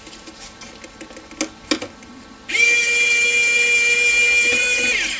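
Wowstick electric precision screwdriver running, a steady high whine for about two and a half seconds as it backs out a screw, sagging in pitch as it stops near the end. A few light clicks of handling come before it.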